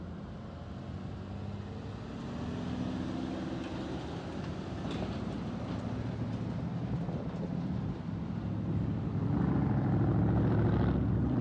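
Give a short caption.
Road traffic at an intersection.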